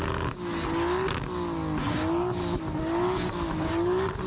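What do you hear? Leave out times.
Loud car engine running hard.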